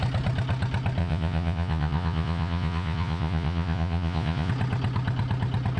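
Fishing boat's engine running steadily, a fast even pulsing beat of about six a second.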